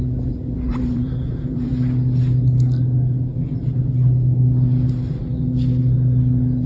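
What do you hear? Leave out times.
Low, gong-like droning hum.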